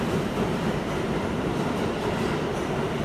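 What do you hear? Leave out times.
Alstom R160A subway train pulling out and running off into the tunnel.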